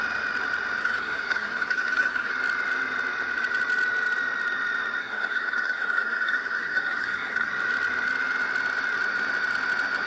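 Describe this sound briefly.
Riding noise from a camera mounted on a BMW R1200GS: a loud, steady high-pitched whine over the boxer-twin engine running at road speed, its note drifting slowly up and down.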